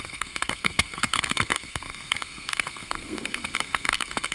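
Storm rain pelting a GoPro's waterproof housing: rapid, irregular sharp taps, several a second, over a faint hiss of rain.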